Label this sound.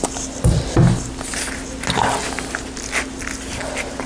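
fork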